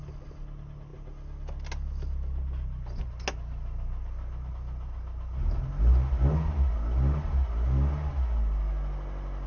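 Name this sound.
car engine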